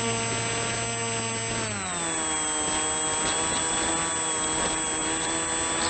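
RC model airplane's motor and propeller heard from on board, running at high throttle, then throttled back about one and a half seconds in so the pitch drops and holds lower. Wind rushing past the airframe underneath.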